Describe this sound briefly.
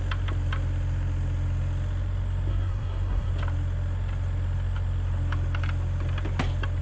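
Kubota mini excavator's diesel engine running steadily while it digs, with scattered clicks and knocks from the bucket scraping through soil and stones.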